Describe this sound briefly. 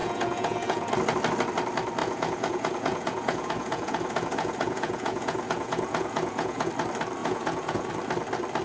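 Domestic electric sewing machine stitching through corduroy fabric, its needle mechanism clattering in a fast, even rhythm.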